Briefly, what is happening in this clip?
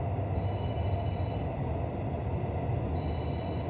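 Seoul Subway Line 4 electric train running on the Jinjeop Line, heard from inside the car: a steady rolling rumble as it travels into a tunnel.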